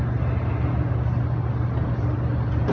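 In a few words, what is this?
fan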